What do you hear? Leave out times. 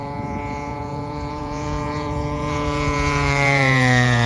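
Beechcraft T-34 Mentor's engine and propeller droning as it flies a low pass. The drone grows louder as the plane approaches.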